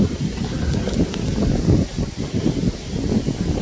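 Low, gusty rumble of wind buffeting the microphone.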